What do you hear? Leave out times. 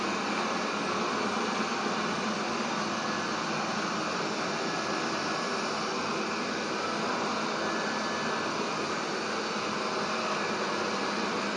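360 S7 robot vacuum running as it cleans along the wall edge: a steady whir of its suction fan and brushes, with a low hum underneath.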